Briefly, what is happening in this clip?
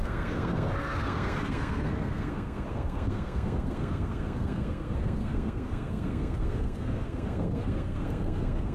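Wind buffeting the microphone of a cyclist riding at road speed: a steady low rumble.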